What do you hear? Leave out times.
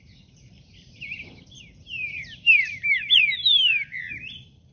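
Green-winged saltator (trinca-ferro) singing: phrases of quick, falling whistled notes, repeated several times with short pauses between.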